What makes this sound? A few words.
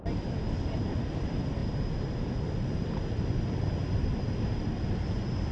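river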